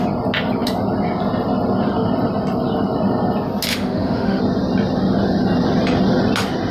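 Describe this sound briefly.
Hand hammer striking red-hot 1050 steel held in tongs on the anvil, forging a small hammer head.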